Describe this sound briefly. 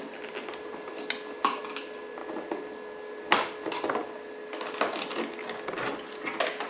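Clicks, knocks and rustling of hands and cutters working on a Can-Am Ryker's plastic trim and the plastic cable-holding pins.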